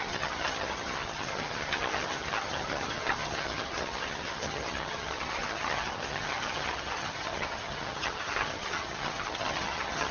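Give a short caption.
Steady heavy rain falling, with frequent sharp clicks of single drops striking close by.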